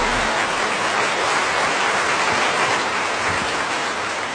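Audience applauding, a dense steady clapping that slowly dies down.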